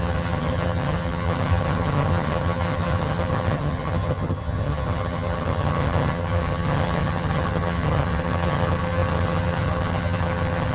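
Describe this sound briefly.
Caterpillar C12 inline-six turbo diesel in a Freightliner Century Class semi truck, idling steadily.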